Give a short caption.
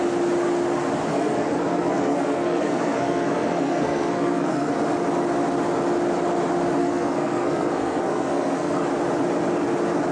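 A stopped JR 583 series electric sleeper train's onboard equipment running: a loud, steady hum with a couple of held tones over an even rushing noise.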